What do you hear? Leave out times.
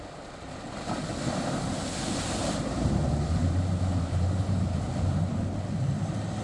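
Mitsubishi L200 pickup wading into a deep, fast river: water rushes and splashes hard against the truck as it pushes a bow wave.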